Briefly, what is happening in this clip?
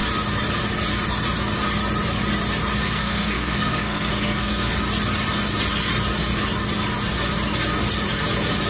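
A few scattered clicks and knocks.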